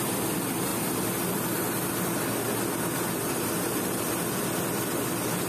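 Combine harvester running steadily at working speed while its unloading auger pours paddy into a trailer: a loud, even mechanical drone with no breaks.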